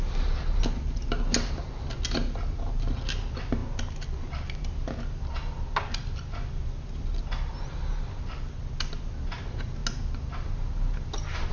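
Light, irregular clicks and ticks, about a dozen, from a small precision screwdriver and fingertips working on the opened Sonoff NSPanel Pro's circuit board and plastic housing. The loudest click comes near the end.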